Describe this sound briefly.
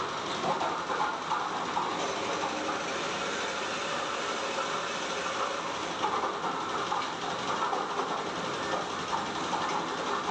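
Cocopeat machine running under load, its drum beating coconut husk into coir dust, belt-driven by a single-cylinder diesel engine: a loud, steady mechanical din with a rattling clatter.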